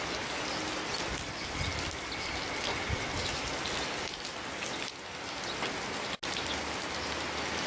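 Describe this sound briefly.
Steady rain falling: an even hiss flecked with many small drop ticks.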